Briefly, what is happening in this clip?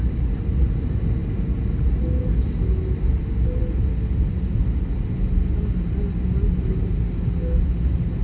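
Steady low rumble inside a jet airliner's cabin: engines and cabin air running, with a faint steady hum.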